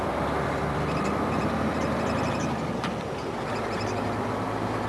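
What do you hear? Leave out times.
Mercedes-Benz Actros 1848's V6 diesel engine running steadily under way, heard inside the cab together with road and tyre noise.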